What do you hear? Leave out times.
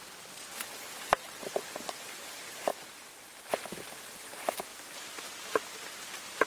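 Rain falling.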